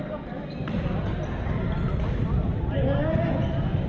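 Busy badminton hall: many indistinct voices overlapping and echoing in the large gym, with scattered sharp knocks from rackets striking shuttlecocks and feet on the court floor.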